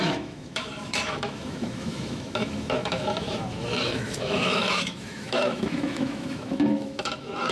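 A big metal ladle stirring and turning a large batch of raw mutton pieces through masala in a big metal cooking pot. Irregular scrapes of metal on the pot mix with the wet churn of the meat and a light sizzle from the hot masala.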